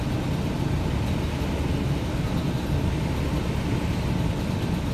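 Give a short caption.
1990 Toyota pickup's engine running steadily, heard from inside the cab.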